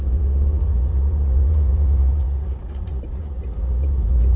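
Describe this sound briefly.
Loaded heavy truck driving, its diesel engine and road noise making a steady low rumble.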